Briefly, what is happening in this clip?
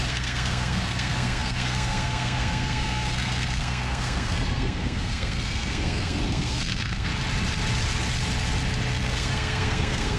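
Green Climber LV600 remote-controlled tracked mower, its Kohler engine running steadily under load while the flail mulching head shreds brush and small wood in a continuous, loud, noisy din.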